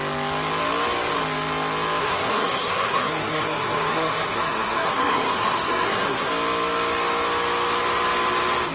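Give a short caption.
A Chevrolet Impala drag car's V8 engine at full throttle on a drag-strip pass, heard from inside the cockpit.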